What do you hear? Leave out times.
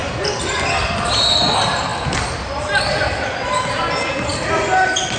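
Basketball game sound in a gym: a ball bouncing on the hardwood court with scattered knocks, under players' and spectators' voices calling out and chattering.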